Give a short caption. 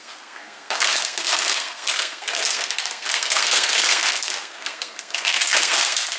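Steady hiss from a pan heating on a gas hob.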